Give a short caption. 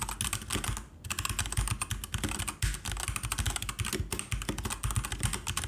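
Typing on a Keychron K4 96% mechanical keyboard with an aluminium frame and hot-swappable brown switches: a continuous clatter of keystrokes, broken by a few brief pauses.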